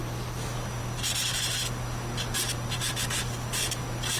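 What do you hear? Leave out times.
Charcoal stick scratching and rubbing across drawing paper in many short, irregular strokes, over a steady low hum.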